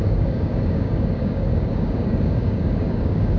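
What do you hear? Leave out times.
Jet airliner's engines at climb power with the rush of airflow, heard inside the cabin just after takeoff: a steady, dense low rumble with a faint constant hum above it.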